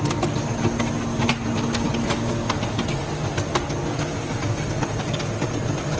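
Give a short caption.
Hydraulic scrap metal baler running with its chamber empty: the steady hum of its hydraulic power unit, with scattered sharp clicks and knocks.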